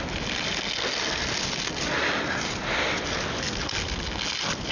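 A slow-cooked hedgehog's spiny skin being torn apart by hand: rustling, crackling and tearing, with a few sharper crackles near the end.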